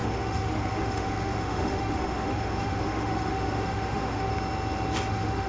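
John Deere Bullet Rotor combine running steadily: a low engine drone with a thin, steady whine over it. A faint click comes about four and a half seconds in.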